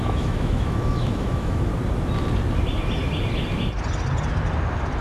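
Outdoor ambience: a steady low rumble, with a bird chirping a quick run of short notes about three seconds in. The background changes and turns duller about four seconds in.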